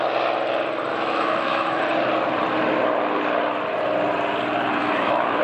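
Mooney single-engine piston airplanes rolling along the runway, their engines and propellers running steadily together as a dense drone of several overlapping engine tones.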